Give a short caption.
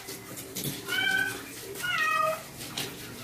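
Young kitten meowing repeatedly while being lathered in a bath.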